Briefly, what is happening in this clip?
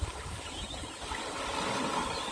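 Tide-pool water trickling and washing among rocks as a steady hiss, with irregular low wind rumble on the microphone.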